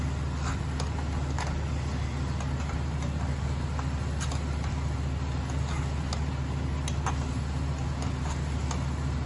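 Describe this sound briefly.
A steady low mechanical hum, like a motor or fan, with scattered light clicks of a utensil against the steel pot as instant noodles are stirred.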